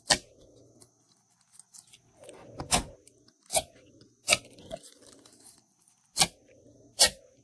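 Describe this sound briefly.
Hands kneading and stretching glossy slime, with irregular sharp sticky pops and crackles as it pulls apart and presses down, between stretches of soft squishing.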